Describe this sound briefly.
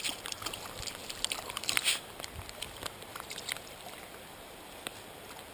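Shallow stream water sloshing and splashing around a landing net held in the current, over the low flow of the brook.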